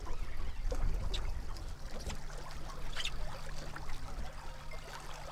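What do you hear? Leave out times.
Unsteady low rumble of wind on the microphone over water lapping against the boat hull, with scattered light clicks and knocks.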